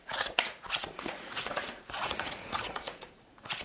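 Tarot cards being handled and laid out on a table: irregular papery rustles and short clicks.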